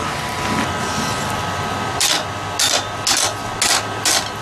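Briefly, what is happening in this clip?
Hand hammer striking red-hot mild steel flat bar, bending it around a ring-shaped bending jig and over the anvil horn.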